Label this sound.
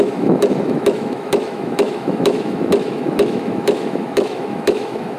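cordless drill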